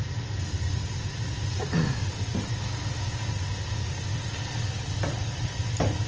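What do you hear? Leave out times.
Steady hiss and low hum, broken by a scrape and a handful of short metal clicks and clinks of a wrench working on a gas boiler's pilot and thermocouple fittings.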